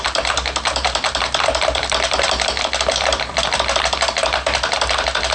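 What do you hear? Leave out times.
Computer keyboard keys tapped quickly over and over: the Y and Enter keys pressed again and again to answer file-overwrite prompts one at a time.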